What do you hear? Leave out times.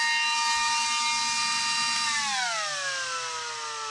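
Delta GFM0812SS 12 V 6.5 A high-speed fan running with a high-pitched whine.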